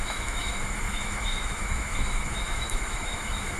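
Steady low rumbling background noise with faint steady high-pitched tones above it, and no speech.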